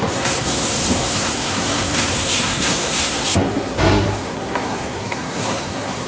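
Red curry and coconut sauce simmering in a pan at a soft boil, bubbling with a steady hiss that eases off after about three and a half seconds. About four seconds in, a spatula goes into the sauce with a short low knock.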